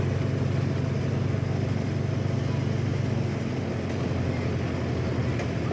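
Engine of a small amusement-park ride train running steadily, a low, evenly pulsing drone heard from aboard the moving train.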